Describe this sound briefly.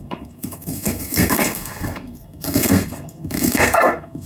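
A knife chopping bok choy on a wooden cutting board.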